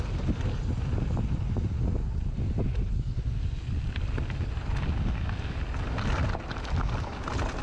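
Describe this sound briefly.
Wind buffeting the microphone of a camera on a mountain bike descending fast, with the tyres crunching over loose rock and gravel and the bike rattling.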